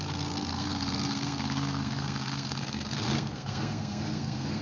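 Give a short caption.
Monster truck's engine running and revving as the truck manoeuvres, its pitch shifting a couple of times.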